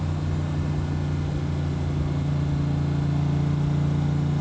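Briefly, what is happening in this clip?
Backdraft RT3 roadster's custom Windsor-based Ford 445 ci V8, breathing through custom headers, running steadily at highway cruise, heard from the open cockpit with road noise.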